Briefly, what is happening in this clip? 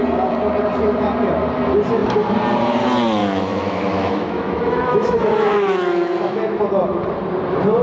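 Racing engines running at high revs as vehicles pass along the track one after another. Each passes with a falling pitch, and the engines rise again through the gears.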